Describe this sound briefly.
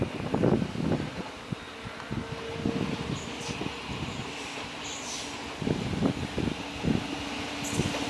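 Stadler GTW 2/6 diesel railcar approaching and running past.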